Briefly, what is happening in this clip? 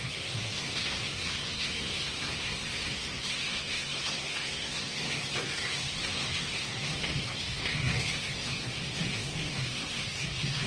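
Heavy rain mixed with hail falling and hitting hard surfaces: a steady, dense hiss flecked with many small sharp ticks.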